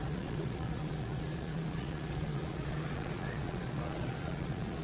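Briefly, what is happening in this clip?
Crickets chirping in a steady high-pitched trill that cuts in suddenly, over a low steady hum.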